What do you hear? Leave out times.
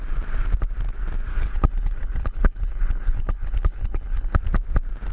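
Mountain bike descending a loose gravel trail, heard through a helmet-mounted GoPro's microphone: heavy wind buffeting on the mic, with frequent sharp clicks and rattles as the bike jolts over the stones.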